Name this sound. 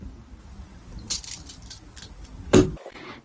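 screwdriver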